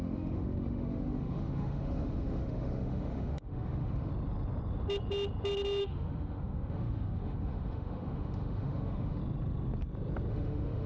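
KTM RC 200 motorcycle ridden slowly, its engine under heavy wind and road noise. About five seconds in, a vehicle horn sounds: two quick toots and a slightly longer one.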